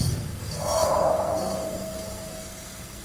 playing a wire fence in Macka park.
20 February, ~14:00